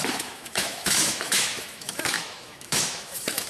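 Rattan swords striking shields and armour in a fast exchange of blows during armoured combat: about eight sharp cracks and thuds, irregularly spaced.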